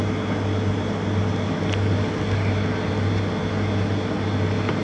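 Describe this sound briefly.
Steady low machine hum, pulsing slowly and evenly, with a few fainter steady tones above it, typical of kitchen equipment or ventilation.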